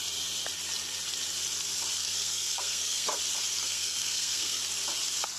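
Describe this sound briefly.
Sliced ginger and whole garlic cloves sizzling steadily in hot mustard oil in a pan, with a spatula stirring and scraping a few times.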